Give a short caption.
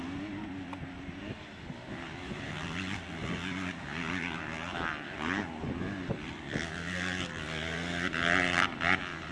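Several motocross dirt bikes racing, their engines overlapping and revving up and down in pitch as the riders work the throttle.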